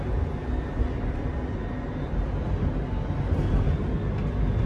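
Steady low rumble of a tram in motion, heard from inside its passenger cabin.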